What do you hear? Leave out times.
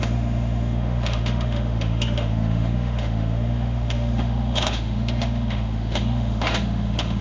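Yanmar ViO17 mini excavator's 14.5 hp diesel engine running steadily while the boom, arm and bucket are worked hydraulically, with scattered metal clanks and knocks.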